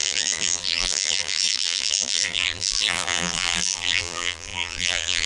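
Many budgerigars chattering together: a steady stream of quick, overlapping high chirps and squawks.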